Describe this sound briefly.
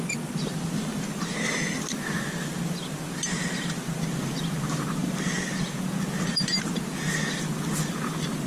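A few short, sharp clicks and snaps of hoof nippers working on a mule's hoof, taking it down a little at a time while probing for an abscess.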